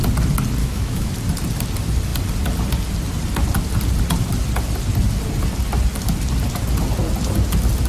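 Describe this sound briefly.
Steady rain with a low rumble, and under it a fast, continuous patter of key clicks from typing on a Dell laptop keyboard.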